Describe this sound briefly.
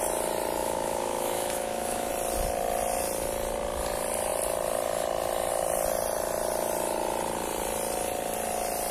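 Electric backpack sprayer's pump running continuously while herbicide sprays from the lance: a steady buzzing hum that wavers slightly in pitch, over a constant hiss.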